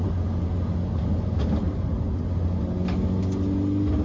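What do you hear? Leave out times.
Honda K20A2 2.0-litre four-cylinder engine in a Lotus Elise, heard from inside the cabin while cruising at a steady speed.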